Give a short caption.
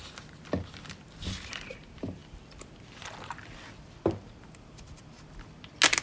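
Irregular knocks, clicks and rustling from objects being handled.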